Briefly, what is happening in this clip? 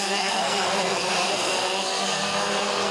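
Racing go-kart engines, single-cylinder two-stroke 125 cc ROK units, running at high revs as the karts race through the corners. Several engine notes overlap, their pitch wavering up and down as the drivers brake and accelerate.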